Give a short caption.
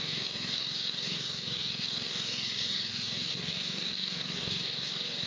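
The 6 HP Tecumseh H-60 single-cylinder engine of a 1967 Wheel Horse Lawn Ranger garden tractor running steadily while it drives a 32-inch snowthrower through snow.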